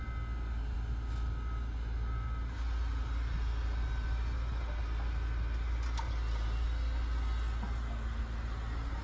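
Cat 313GC hydraulic excavator's diesel engine running steadily under load as the machine digs and swings, with a thin whine in the first few seconds.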